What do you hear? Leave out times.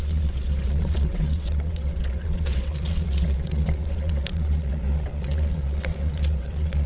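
Wind buffeting the microphone as a steady low rumble while on the move outdoors.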